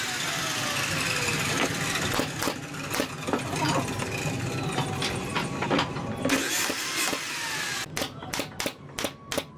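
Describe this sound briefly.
Woodworking tool noise: stretches of a power tool running.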